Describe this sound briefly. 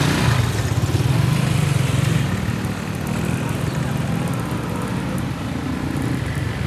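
Street traffic of motorcycles and motorcycle-sidecar tricycles, their small engines running steadily as they pass.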